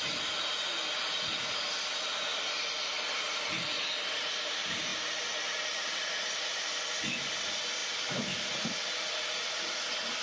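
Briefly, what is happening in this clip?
Steam hissing steadily from a valve on top of the FS 740.409 steam locomotive's boiler.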